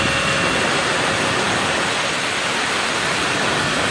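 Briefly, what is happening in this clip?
Home-built CNC mill's router spindle running steadily while cutting refractory plaster, with the vacuum dust extraction at the cutter running alongside; a steady whine over a broad hiss.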